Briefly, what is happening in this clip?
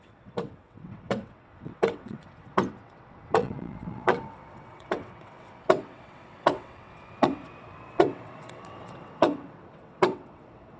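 An axe chopping into a wooden log.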